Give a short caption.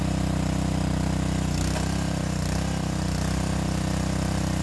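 The SuperHandy 20-ton log splitter's 209cc single-cylinder gas engine running steadily at constant speed, driving the splitter's hydraulic pump.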